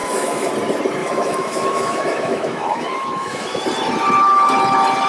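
Handheld gas leaf blower running at about a quarter throttle, blowing dry leaves across a lawn. Its engine whine rises in pitch about two and a half to three and a half seconds in and gets louder near the end.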